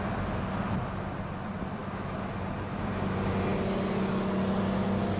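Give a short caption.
2nd-gen 24-valve Cummins inline-six diesel pulling a heavy load, heard from the cab.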